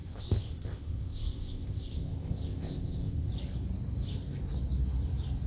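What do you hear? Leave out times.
Small birds chirping repeatedly in the background over a steady low rumble, with a few faint clicks.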